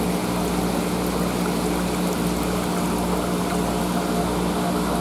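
Live-bait tank's pump running: a steady electric hum with a continuous rush of moving water.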